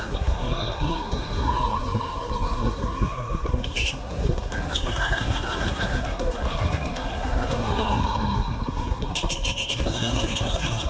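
Electric go-kart's motor whining, its pitch climbing steadily as the kart accelerates, then dropping off about three and a half seconds in and again near the end as it slows into a turn. A heavy rumble of tyres and chassis vibration runs underneath.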